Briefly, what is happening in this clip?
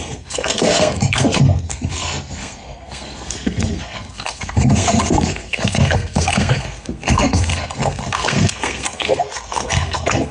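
Bulldog eating, chewing and smacking its lips over a ball of minced meat, in an irregular run of bites and licks.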